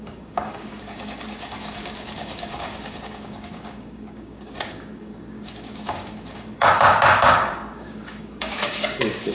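Garlic cloves rubbed up and down on the small holes of a metal box grater, a faint fast rasping scrape. About seven seconds in comes a quick run of loud knocks, and a few more follow near the end.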